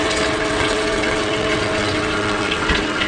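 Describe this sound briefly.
Hot pasta water draining and dripping back into a steel pasta pot as the wire strainer basket of cooked pasta is lifted out, with a few faint ticks and a steady hum underneath.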